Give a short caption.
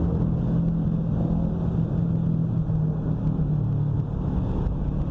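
Motorcycle engine running steadily at cruising speed, heard from the rider's seat with road rumble.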